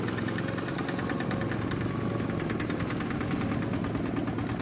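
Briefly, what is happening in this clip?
Two-wheel walking tractor's single-cylinder diesel engine running with a steady knocking chug.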